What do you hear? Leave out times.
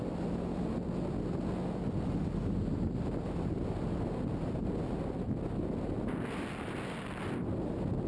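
Steady wind noise buffeting the microphone on a moving Honda ST1100 Pan European motorcycle, with the bike's V4 engine running as a low hum underneath.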